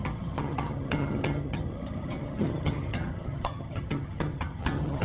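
A metal ladle clanging and scraping against a large steel wok full of egg fried rice, tossing in the just-added spices and soy sauce. The knocks come quick and irregular over a steady low rumble.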